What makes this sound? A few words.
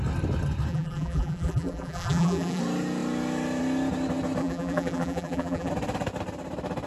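car engine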